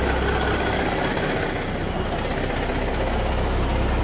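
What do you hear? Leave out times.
Cummins NTC400 inline-six diesel engine idling steadily with a low, even drone.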